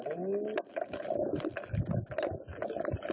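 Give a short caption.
Underwater sound picked up by a phone's microphone while snorkeling over a reef: a steady low drone with a dense crackle of clicks throughout.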